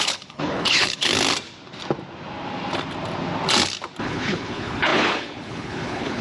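Several short bursts of mechanical rattling and clanking from hand work on a car's wheel and suspension parts, over a steady low hum of shop machinery.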